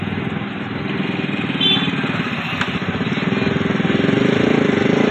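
A small engine running steadily, growing louder a little past halfway through.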